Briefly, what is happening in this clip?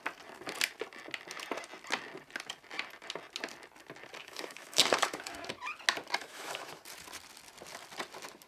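Clear plastic packaging crinkling and crackling as a figurine is unwrapped, in irregular clicks and rustles.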